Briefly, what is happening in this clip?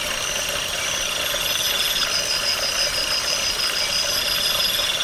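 Frogs calling at night.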